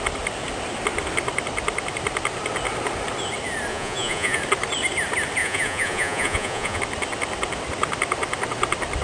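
Outdoor woodland ambience with birdsong: high chirps, then a quick run of down-slurred whistled notes around the middle. Underneath run a steady fast high ticking and a low rumble of noise.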